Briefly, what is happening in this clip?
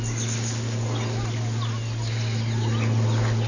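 Outdoor ambience: a steady low hum, with birds chirping faintly and on and off over it.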